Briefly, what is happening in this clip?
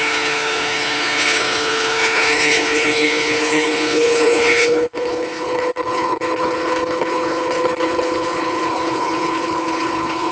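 Benchtop thickness planer running with a high, steady motor whine. A harsh cutting noise sets in and the whine drops in pitch while a maple board feeds through under load.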